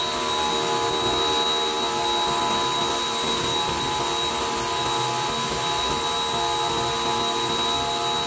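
Pressure washer spraying water onto a pickup truck's body panels and wheel: a steady hiss of spray over the machine's continuous whine.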